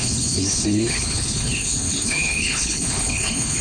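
Rural outdoor ambience: a steady high-pitched insect drone with several short bird chirps, and a brief murmured word just before a second in.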